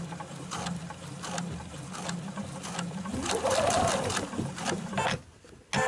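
Electric sewing machine stitching a seam at a slow, steady speed, the motor and needle running evenly, with a brief rise and fall in speed around the middle. It stops for about half a second near the end, then starts stitching again.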